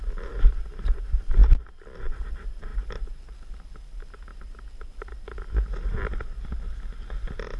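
Low rumble and thumps on a body-worn camera's microphone, with rustling and clicks as paraglider lines and risers are handled. A brief high whistled tone comes near the end.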